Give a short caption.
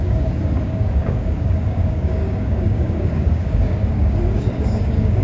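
Escalator running with a rider on it: a steady low mechanical rumble with a constant hum above it and a few faint ticks.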